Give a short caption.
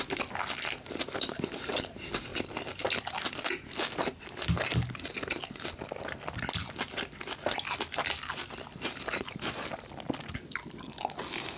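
Close-miked eating of crispy fried Korean street food: a steady run of crunching bites and chewing, with a few louder crunches scattered through.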